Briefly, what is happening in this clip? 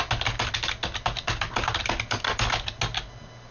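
Typing on a computer keyboard.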